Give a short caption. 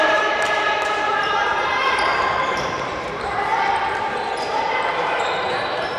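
A handball bouncing on a sports-hall floor amid continual shouting and calling voices, all echoing in a large gym.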